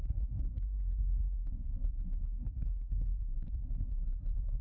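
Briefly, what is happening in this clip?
ATV engine running steadily under way on a dirt trail, with a heavy low rumble throughout.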